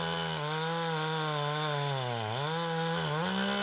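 Chainsaw cutting into the base of a red oak trunk at high revs, its engine pitch sagging briefly twice as the chain loads in the wood and then recovering. The sound cuts off suddenly at the end.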